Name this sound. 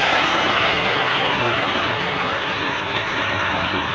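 stream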